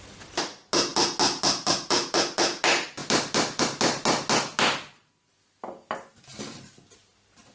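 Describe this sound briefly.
Pine drawer parts being handled and fitted by hand: wood knocking and clicking against wood.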